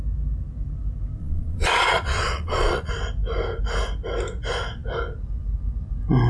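A person gasps sharply and loudly, then pants in a run of quick breaths, about seven over some three seconds: the sound of someone jolted awake from a nightmare.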